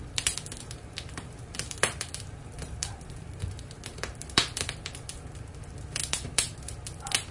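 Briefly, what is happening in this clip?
Wood fire crackling in a fireplace.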